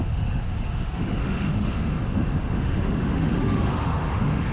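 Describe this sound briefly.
Steady wind rumble and road noise from riding a bicycle along a road with traffic.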